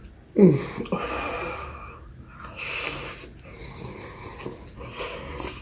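Close-miked eating sounds of chili cheese spaghetti: chewing and wet mouth noises with breathy exhales. About half a second in comes a short hum that falls in pitch, the loudest moment.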